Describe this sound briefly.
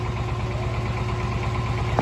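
Single-cylinder Dongfeng diesel engine fitted to an asphalt cutter, running steadily with an even chugging beat.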